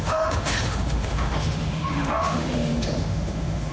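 A dog whining faintly: a few short, high whimpers spread through a few seconds.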